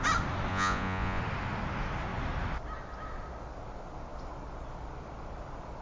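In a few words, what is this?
bird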